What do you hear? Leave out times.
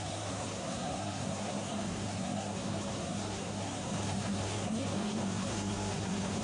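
Tractor engine running steadily under load, driving a PTO-powered straw reaper that chops wheat stubble into straw and blows it into a trolley: a constant engine hum over the machine's rushing whir.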